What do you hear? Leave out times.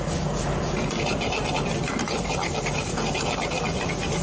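Steel ladle scraping and stirring mutton pieces around a steel wok in rapid, continuous strokes, over the steady rush of a high gas burner flame.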